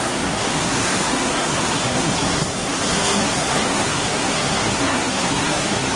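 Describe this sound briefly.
Pacific Ocean surf breaking over rocks and washing up a sandy cove.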